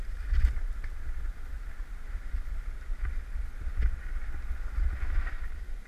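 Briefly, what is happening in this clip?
Mountain bike rattling and clattering over a rocky trail at speed, with a steady wind rumble on the helmet camera's microphone; sharp knocks from the wheels hitting rocks.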